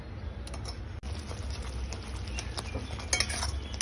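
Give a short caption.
Flat steel spatula scraping and clinking irregularly against a steel pot while stirring thick, cooking tomato masala, over a steady low hum.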